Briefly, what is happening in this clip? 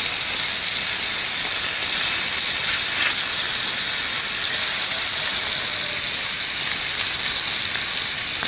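Marinated snakehead fish pieces sizzling steadily as they shallow-fry in hot oil in a pan.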